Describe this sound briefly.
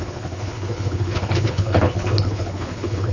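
Honey extractor spinning comb frames in its stainless-steel drum: a steady low hum with scattered clicks and knocks as it turns.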